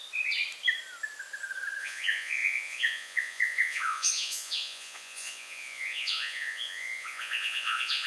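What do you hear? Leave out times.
Many birds chirping and calling over one another, a steady stream of short notes that rise and fall quickly in pitch.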